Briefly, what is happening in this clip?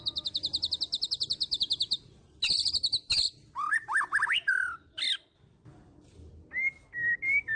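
White-rumped shama (murai batu) singing loud, varied phrases of rapid buzzy trills, sweeping whistles and sharp clicking notes, with short pauses between them. Two of the phrases are long buzzy trills.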